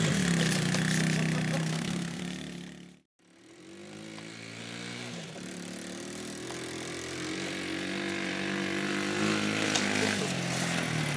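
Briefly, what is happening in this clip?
110cc ATV engine revving up and down as it tows a wagon, its pitch rising and falling.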